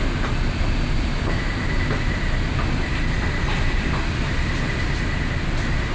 Tamsui Line, Taipei City - Tamsui Line (Taipei Metro)
from Beitou Station to Mingde Station, Binaural recordings, Zoom H4n + Soundman OKM II
Beitou District, 西安街二段257號